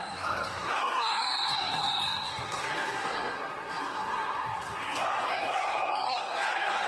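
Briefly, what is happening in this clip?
Indoor basketball game sounds: players and spectators shouting and calling out over one another, with a basketball bouncing on the hardwood court, all echoing in a large gym.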